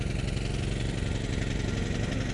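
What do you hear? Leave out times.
Steady low engine hum, with people talking in the background.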